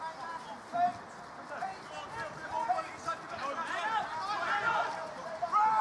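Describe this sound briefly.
Football players and spectators calling and shouting across the pitch over a babble of distant voices.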